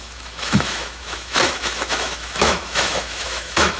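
Bubble wrap popping one bubble at a time: four sharp pops about a second apart, with plastic crinkling between them.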